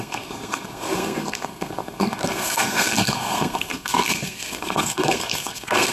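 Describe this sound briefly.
A cardboard retail box being handled and opened by hand, with scattered rustles and taps of card.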